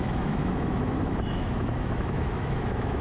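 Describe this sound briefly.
A motorcycle ridden through town traffic: steady running and road noise with a strong low rumble and no pauses.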